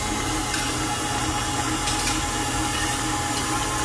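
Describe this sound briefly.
KitchenAid Artisan stand mixer running steadily, its wire whisk beating frothy egg whites in the stainless steel bowl, with a few sharp clicks along the way.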